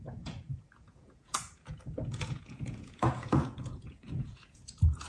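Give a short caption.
Close-miked eating: a person chewing and biting baked chicken, with irregular small crunches and clicks from handling the food.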